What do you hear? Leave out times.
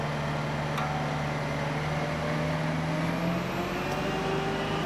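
Liebherr LTM 1250-1 mobile crane's diesel engine running steadily while it hoists a load.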